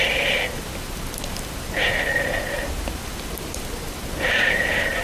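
Three soft breathy exhalations or sighs close to the microphone, each under a second long, with a few faint clicks between them.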